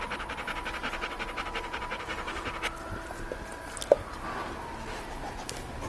Dikkaldırım Mahallesi, Büklüm Cd., Osmangazi/Bursa, Turkey - Garden
sounds from the garden and street around all mixed up: dog drinking water, recycle truck press sound, ambulance sirens and sounds from kitchen